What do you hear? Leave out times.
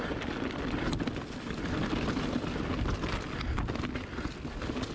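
Wind rushing over the microphone and the steady rolling noise of a Kona Process 153 full-suspension mountain bike's tyres on leaves and rocks during a fast descent, with constant small knocks and rattles from the bike.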